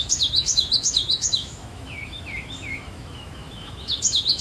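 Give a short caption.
Cinereous tit (gelatik batu) singing.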